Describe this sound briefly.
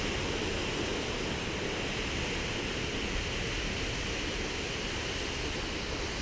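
Waterfall rushing steadily, a continuous even noise of falling and splashing water.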